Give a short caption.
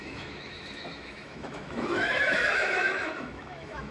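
A horse whinnying.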